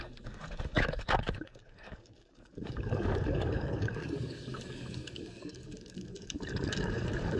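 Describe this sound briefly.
Muffled water noise heard underwater through the camera's housing.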